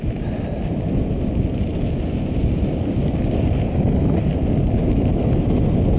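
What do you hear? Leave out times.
Wind buffeting a helmet camera's microphone and the rumble of mountain bike tyres on a dirt trail during a descent.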